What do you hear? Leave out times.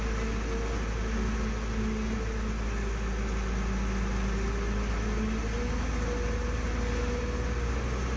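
A crane's engine and hydraulics running, heard from inside the operator's cab as the control levers are worked.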